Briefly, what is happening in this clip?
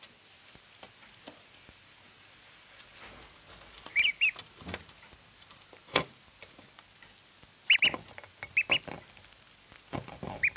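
Ducklings peeping in short high calls, often two or three in quick succession, while they peck crumbled food from a ceramic plate, their bills clicking and tapping against the plate.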